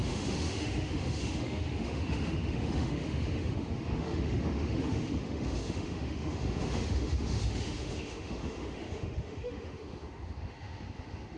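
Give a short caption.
A freight train of container wagons passing: a dense rumble of wheels on rail, with repeated clickety-clack from the wheels crossing rail joints.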